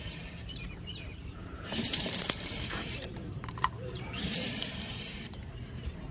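A long flat blade shaving thin curls off a wooden block: two hissing strokes, each lasting about a second, the first about two seconds in and the second about four and a half seconds in.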